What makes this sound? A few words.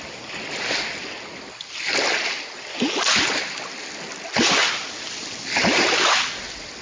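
lake waves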